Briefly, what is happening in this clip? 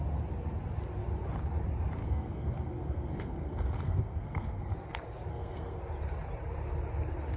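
Footsteps on a dirt woodland trail.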